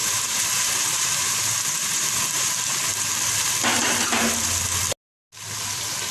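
Chopped tomatoes frying in oil in a pot, a steady sizzling hiss. The sound cuts out for a moment about five seconds in.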